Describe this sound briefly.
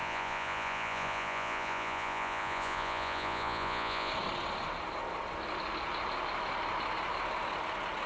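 Steady street traffic noise, a constant hiss that runs without a break.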